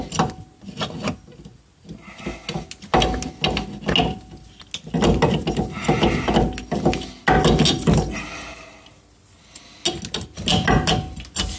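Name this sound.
CV axle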